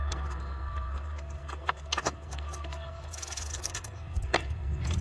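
A wrench and metal fittings clinking at a minivan's front brake caliper as a brake hose is worked on: a few sharp metal clicks about two seconds in and another near the end, over a steady low hum.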